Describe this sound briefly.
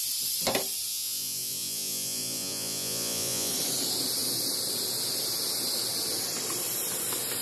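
Coal-fired 5-inch gauge live-steam model of a BR Britannia locomotive: steam hissing.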